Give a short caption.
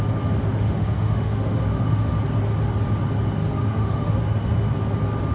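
Cabin noise of a Bombardier CRJ-900 airliner with its twin rear-mounted turbofan engines under steady power: a constant drone with a strong low hum and a few thin, steady whining tones above it.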